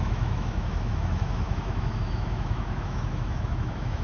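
Steady outdoor background noise: a low rumble with a thin high hiss above it, with no distinct events.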